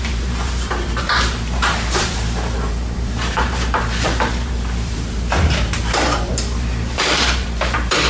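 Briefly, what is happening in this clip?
Scattered knocks and clatters as a stepladder is set up and climbed.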